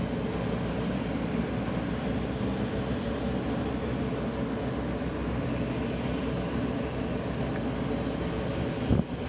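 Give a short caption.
Boat engine running steadily with the rigid-hull inflatable boat underway at speed, with a constant low drone under water and wind noise.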